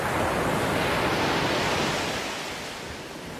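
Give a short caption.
Sea waves breaking and washing over a rocky shore.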